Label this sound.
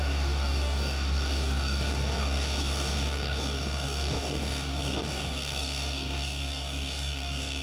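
motor grader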